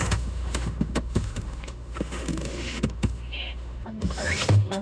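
Hands rummaging through plastic-wrapped ice cups in a convenience-store chest freezer: rustling and short knocks over a steady low hum, with a louder thump near the end.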